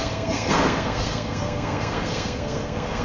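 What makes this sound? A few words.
gas engine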